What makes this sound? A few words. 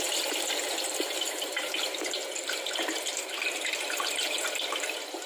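water tap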